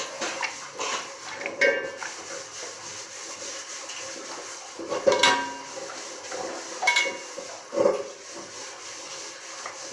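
A knife scraping the dark lining off goat tripe on a plastic cutting board, a rasping rub, broken by a few sharp knocks of the blade on the board, the loudest about five and a half seconds in.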